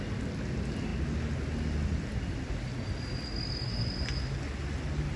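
Steady low rushing of a fast-flowing creek, swollen after heavy rain, mixed with wind rumble on the microphone. About two and a half seconds in, a thin high whistle-like tone sounds for about a second and a half.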